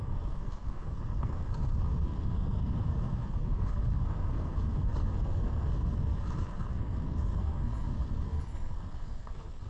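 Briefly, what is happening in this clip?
Mountain bike ridden over a dirt trail: a steady, loud low rumble of wind buffeting the microphone and tyres rolling over the dirt, with scattered clicks and rattles from the bike and the ground.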